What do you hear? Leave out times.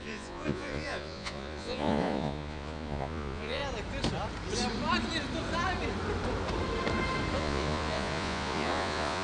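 Curbside traffic.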